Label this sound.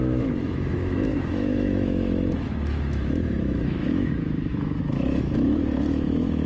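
dirt bike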